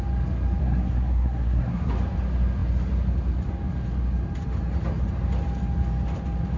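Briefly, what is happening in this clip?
A ferry's engines running with a loud, steady low drone heard from inside the cabin, with a faint high whine that comes and goes over it.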